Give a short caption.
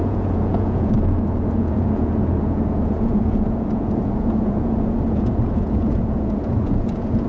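A 2014 Jaguar XKR's supercharged 5.0-litre V8, with tyre and road noise, heard inside the cabin while the car cruises at a steady engine speed.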